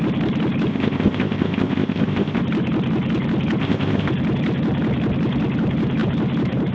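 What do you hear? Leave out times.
A 1989 Jeep Grand Wagoneer's carbureted AMC 360 V8 idles steadily with its valve covers off.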